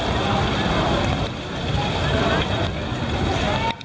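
Steady rush of falling, splashing water mixed with the talk of many people nearby. The noise drops sharply just before the end.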